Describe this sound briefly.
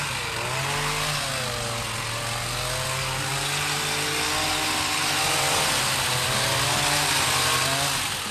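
Motorised hedge trimmer running as it cuts through a hedge, its pitch wavering up and down.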